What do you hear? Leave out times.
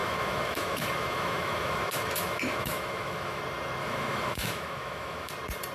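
Small Multipro INA 125A IGBT inverter stick welder humming steadily, its cooling fan running, with scattered clicks and taps.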